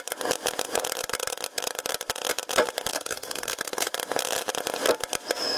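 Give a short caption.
Consumer fireworks firing at close range from the launch point: a continuous barrage of rapid launch pops and crackles over a steady hiss of spraying sparks.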